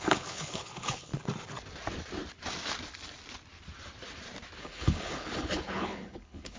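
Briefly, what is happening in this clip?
Scissors slitting the packing tape on a cardboard shipping box.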